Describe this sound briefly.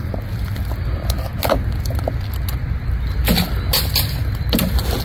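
A few scattered light knocks and taps of a knife and a small stick being handled against a log's bark.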